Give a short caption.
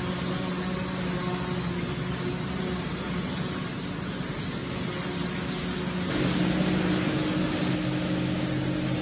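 Tractor diesel engine running steadily under load while its mounted forage harvester cuts and chops standing corn, with the whir and hiss of chopped crop being blown up the spout.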